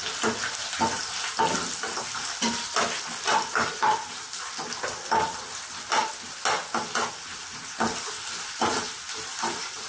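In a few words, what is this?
frying food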